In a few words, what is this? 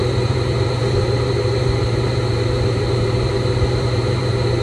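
hum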